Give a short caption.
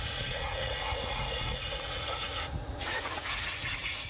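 Pressure washer running, its jet of water spraying against an intake manifold to rinse out dirt and carbon deposits, a steady motor hum under a loud hiss.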